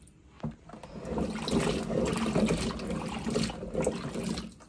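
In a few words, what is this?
water splashing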